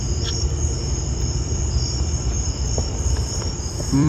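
Field crickets chirping steadily in a continuous high trill. Near the end a person gives a short voiced 'mm'.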